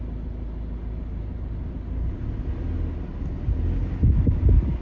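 Low rumble inside a car, growing a little from about two seconds in, with a few loud low thumps about four seconds in.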